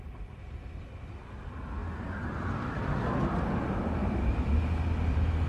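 Two cars driving past slowly. Tyre hiss swells as the Mercedes-Benz EQC 400 electric SUV passes about two and a half to three and a half seconds in, then the low hum of the white combustion-engined Mercedes sedan following it grows louder near the end.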